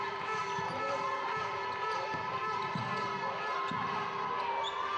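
Basketball bouncing on a hardwood court during play, with a few sharp thuds and rubber-soled shoes squeaking on the floor as players move.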